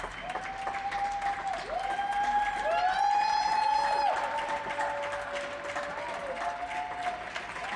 rue Bancel, Lyon, France - Applaudissement de 20h lors du Confinement 2020
Applaudissement de 20h pour encourager les soignants lors du Confinement 2020 lié au Covid-19
France métropolitaine, France, 19 March 2020